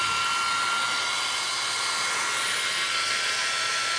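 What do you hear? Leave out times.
DIY blower fan.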